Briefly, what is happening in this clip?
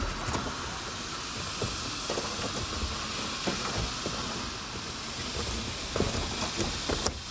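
Soft rustles and light taps of a dash cam cable being pushed by hand into the gap along the car's headliner.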